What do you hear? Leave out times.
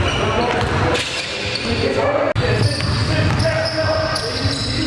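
A basketball being dribbled and bounced on a hardwood gym floor, giving irregular thuds, under voices that echo around a large hall.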